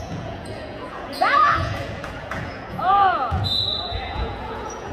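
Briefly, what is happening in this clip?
Indoor basketball game.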